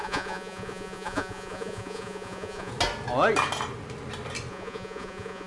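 A metal spoon stirs and scrapes egg in a wok over a steady frying sizzle, with scattered light clicks against the pan and one sharp knock a little over two and a half seconds in. The egg is kept constantly stirred so it breaks into small grains like osmanthus flowers.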